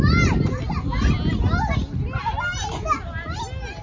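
Children playing on a playground: high-pitched voices calling and chattering over one another, with a low rumbling noise underneath that is heaviest in the first second.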